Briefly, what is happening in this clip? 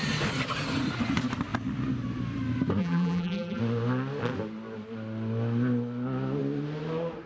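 Rally car engines revving hard. The pitch climbs and falls again and again through gear changes and lifts of the throttle.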